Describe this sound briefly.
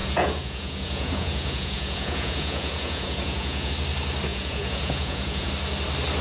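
Industrial vacuum hose sucking up spent abrasive blasting sand.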